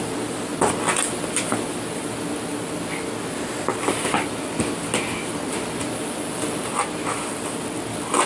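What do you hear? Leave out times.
Puzzle pieces knocking and clicking against an inset puzzle board as they are handled and pressed into place: scattered light taps, some in quick clusters, over a steady background hum.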